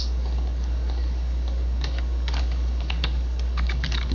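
Computer keyboard typing: a run of quick keystrokes, denser from about two seconds in, as a number is typed into a text field, over a steady low hum.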